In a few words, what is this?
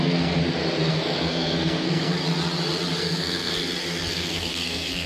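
speedway motorcycle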